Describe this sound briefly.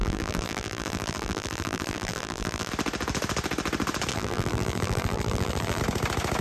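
M249 SAW belt-fed light machine gun firing long full-auto bursts of 5.56 mm rounds, a rapid, even stream of shots.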